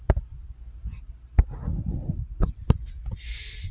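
Four short, sharp taps spaced unevenly, from fingers on a phone's touchscreen as the app is navigated, then a short breath drawn in near the end.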